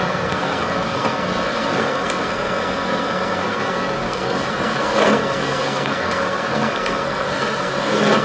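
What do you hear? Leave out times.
Wood lathe running steadily while a hand-held turning chisel cuts a spinning wooden spindle, a continuous scraping as shavings peel off. Several sharp knocks or clicks stand out.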